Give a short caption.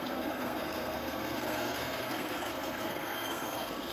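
Bandsaw running and ripping a wooden log blank lengthwise, a loud steady whir of motor and blade cutting through the wood.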